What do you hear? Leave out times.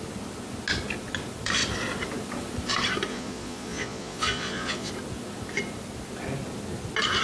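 Fork scraping and clinking against the inside of an opened metal tuna can as water-packed tuna is scooped out, in about a dozen short, scattered scrapes and clicks.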